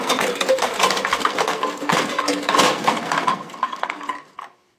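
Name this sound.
cans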